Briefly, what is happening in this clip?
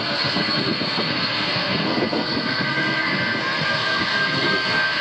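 Turbofan engines of a Boeing 747 Dreamlifter running at taxi power.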